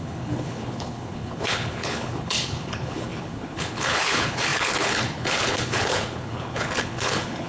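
Close-miked eating sounds: a couple of sharp mouth clicks while chewing corn on the cob, then, about four seconds in, several seconds of crinkling and crackling as fries are picked out of the paper-lined basket.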